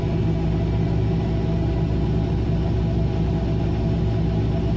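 Combine engine running steadily while its unloading auger empties shelled corn into a grain cart.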